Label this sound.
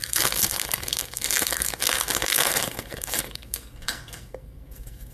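booster pack wrapper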